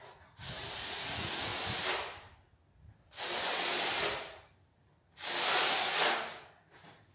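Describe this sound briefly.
Steel notched trowel scraping cement mortar across a concrete subfloor in about a dozen separate sweeping strokes.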